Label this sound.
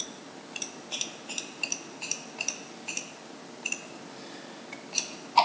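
computer mouse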